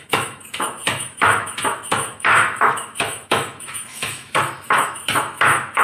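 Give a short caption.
Stone pestle pounding soaked red chillies and coriander leaves in a heavy stone mortar.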